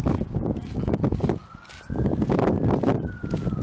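A faint wailing siren, its pitch slowly rising and then falling, under loud rumbling wind noise on the microphone.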